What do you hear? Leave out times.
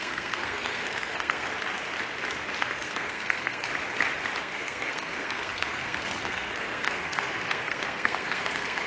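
Concert audience applauding.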